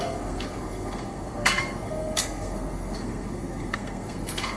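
Light, scattered metallic clicks and ticks from a Harrison semi-automatic sock knitting machine as its parts are handled and adjusted, the loudest click about one and a half seconds in.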